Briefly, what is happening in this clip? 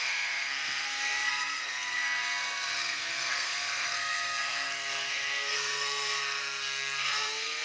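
Electric angle grinder running at speed with a steady high whine, its abrasive disc grinding along the steel of a blade forged from rebar.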